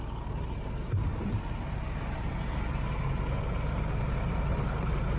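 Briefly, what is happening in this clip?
Truck engine idling steadily.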